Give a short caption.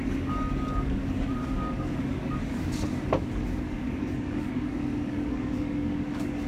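Cat 320 excavator's diesel engine and hydraulics running steadily under working load, heard from inside the cab.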